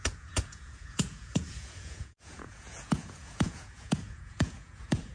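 Repeated sharp strikes of a hand tool, about two a second: a few lighter blows, a short pause about one and a half seconds in, then a steady run of louder blows.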